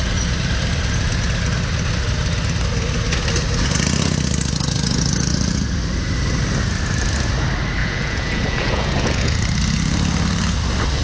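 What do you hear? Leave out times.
Harley-Davidson V-twin motorcycle engine running under way, heard from the rider's position, with wind rushing over the microphone.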